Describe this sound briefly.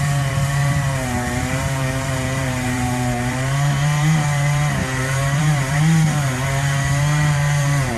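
Chainsaw cutting branches, its engine pitch rising and falling again and again as the throttle is worked and the chain bites into the wood.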